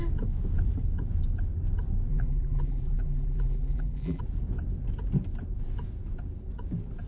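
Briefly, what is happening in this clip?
Steady low engine and road rumble inside a moving car's cabin, with the turn-signal indicator ticking evenly for a right turn.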